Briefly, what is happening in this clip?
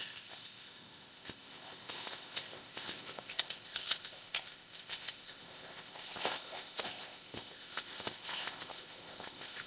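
A steady high-pitched drone of forest insects, rising and falling in a repeating pulse.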